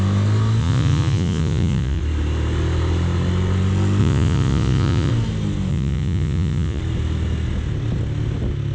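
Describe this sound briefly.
Romet K125's 125cc single-cylinder engine pulling up through the gears.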